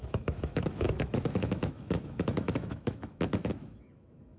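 Aerial fireworks going off in a rapid barrage of overlapping bangs and crackles, stopping abruptly about three and a half seconds in.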